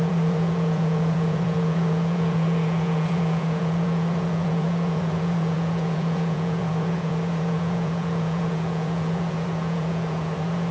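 Large bowl-shaped Buddhist temple bell ringing on after being struck: a low steady hum with a higher overtone that pulses a few times a second, slowly fading.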